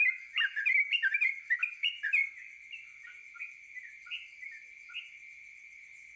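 Songbird singing a rapid 'ropel' run of sharp chirping notes, loud and dense for about three seconds, then thinning to a few softer scattered notes. A steady high-pitched tone runs underneath.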